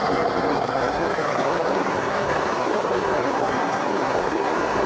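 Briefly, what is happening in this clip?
Electric RC plane in flight, heard from on board.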